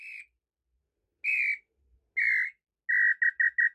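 Hand-made braúna-wood tinamou call (pio) being blown. It gives a short whistled note, then two longer notes, then, near the end, a quick run of about nine short notes at roughly six a second. The call is built with its ball running loose so that saliva does not spoil its tone.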